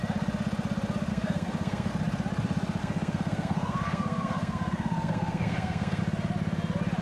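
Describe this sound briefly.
An engine running steadily with a fast, even pulse as parade vehicles crawl past.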